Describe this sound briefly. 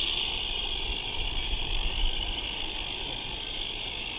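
A live steam garden-railway train running on the track, heard close up: a steady hiss with rumbling and rattling from the wheels and rails.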